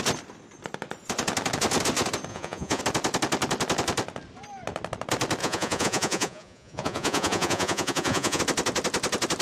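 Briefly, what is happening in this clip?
Machine guns on a patrol boat firing long bursts of automatic fire, one burst after another with short pauses between.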